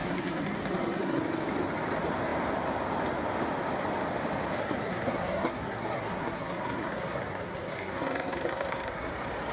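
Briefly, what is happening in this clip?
A rake of coaches rushing past with steady wheel-on-rail clatter.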